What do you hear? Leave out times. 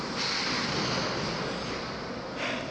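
Ice hockey game in a large rink: a steady hall rumble, with sharp thuds and clacks of pucks and sticks against the boards, and distant shouts from players and spectators.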